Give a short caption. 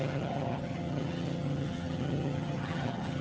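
Handheld leaf blower blasting dust and dry grass off a tractor and bush hog deck.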